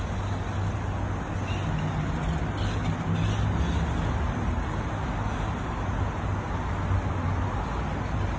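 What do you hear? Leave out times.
Steady road-traffic rumble: a loud, even noise with a low hum, heard beneath an elevated roadway.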